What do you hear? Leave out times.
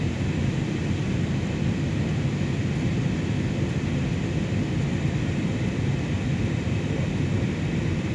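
Steady low rumble of engine and airflow noise inside the cabin of an easyJet Airbus A320-family airliner during its descent.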